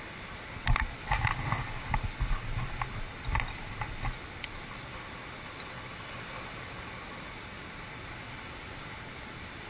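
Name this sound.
knocks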